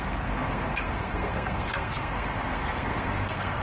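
A few light metallic clicks as a new front brake pad's tabs are worked into the caliper bracket, the sharpest about two seconds in, over a steady low background hum.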